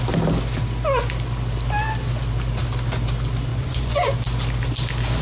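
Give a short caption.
Miniature Schnauzer puppy whimpering in short, high, falling squeals, about half a dozen spread through, among faint clicks and chewing sounds at a bowl of wet puppy mash.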